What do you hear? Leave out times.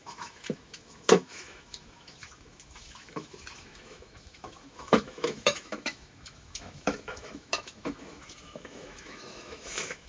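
Scattered clinks, taps and scrapes of fingers and a ladle on steel plates and a metal cooking pot as rice is eaten by hand and served.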